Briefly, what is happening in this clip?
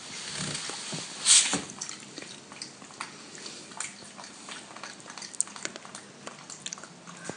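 A young macaque biting and chewing a piece of corn on the cob: faint, irregular crunching and wet clicks of bites.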